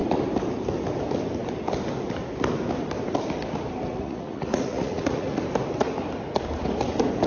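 Taekwondo training hall: many irregular sharp slaps and taps from kicking paddles and bare feet over a steady hubbub of moving children. It cuts off abruptly near the end.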